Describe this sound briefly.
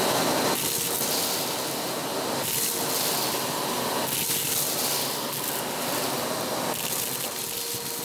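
Vacuum cleaner running with a steady motor whine while its crevice nozzle sucks up aquarium gravel from a shag rug. Irregular surges of rattling come again and again as the stones are drawn up the tube.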